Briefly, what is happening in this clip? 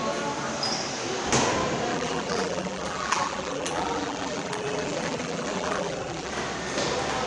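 Table tennis ball in a rally, making sharp clicks at irregular intervals as it strikes the paddles and the table.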